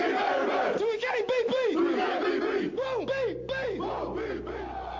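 A football team's players shouting a chant together in short, rhythmic bursts, about three a second. The shouting fades toward the end as a low hum comes in about halfway through.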